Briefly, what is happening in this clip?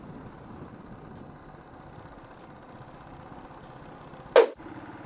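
Motorcycle running steadily on the road.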